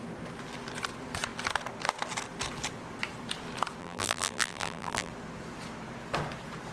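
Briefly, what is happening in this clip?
Plastic chocolate trays and cardboard gift boxes being handled: irregular clicks, taps and crinkles of plastic lids and box lids set down on a steel table, over a steady low hum.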